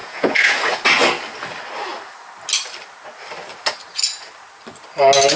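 A wrench and other metal hand tools clinking and knocking together: two louder clanks about half a second to a second in, then a few scattered lighter clinks. A brief voice sounds near the end.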